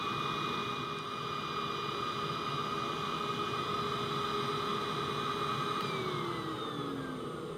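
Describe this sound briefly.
Miele S228i cylinder vacuum cleaner's motor running with its hose sealed on a suction gauge, a steady whine over a rush of air, pulling about 92 inches of water of sealed suction.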